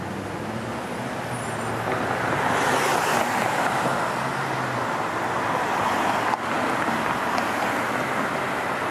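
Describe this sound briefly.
Road traffic.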